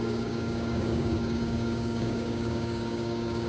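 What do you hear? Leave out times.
Electric motor and hydraulic pump of an HC81T-630 horizontal hydraulic scrap-metal baler running with a steady hum.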